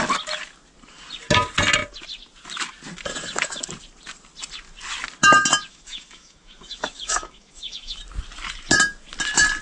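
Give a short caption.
Hollow concrete and clay building blocks being handled and set down, knocking and clinking against each other in a string of separate sharp knocks, some with a brief ringing clink.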